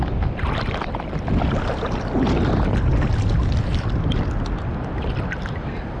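Water sloshing and splashing in irregular bursts, with wind rumbling on the microphone.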